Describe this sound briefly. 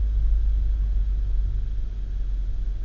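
Steady low rumble of a car on the move.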